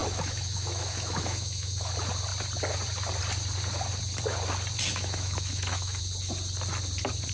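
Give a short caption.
Steady high-pitched insect chorus, with soft sloshing, trickling and crackling as someone steps through shallow water and mud and gathers snails by hand. A few sharp clicks stand out.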